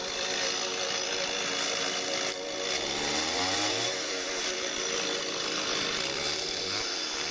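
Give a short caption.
Stihl chainsaw idling.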